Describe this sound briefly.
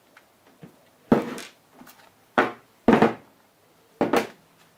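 Steel pattern weights being lifted off a vinyl panel and set down on a worktable.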